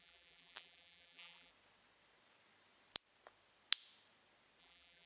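Small metal heart locket clicking as it is handled between the fingers: a few sharp, short clicks, the loudest two close together a little past the middle.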